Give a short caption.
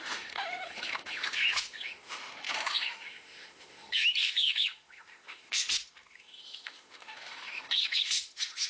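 Budgerigars chirping and warbling in busy bursts, with a few sharp clicks now and then.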